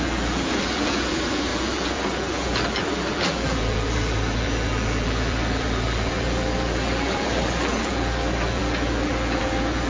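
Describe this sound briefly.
Caterpillar 312C excavator's diesel engine running steadily under hydraulic load as the machine digs, swings and dumps.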